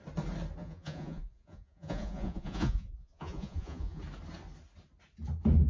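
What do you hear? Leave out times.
Cardboard packaging being opened and handled: irregular rustling and scraping in bursts.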